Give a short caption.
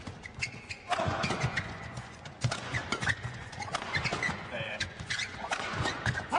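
Badminton rally: the shuttlecock is hit back and forth with sharp racket strikes and quick footwork on the court, under a crowd that shouts and cheers in swells.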